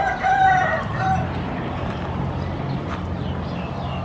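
A rooster crows once, about a second and a half long, over a steady low hum.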